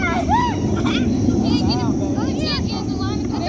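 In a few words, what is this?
voice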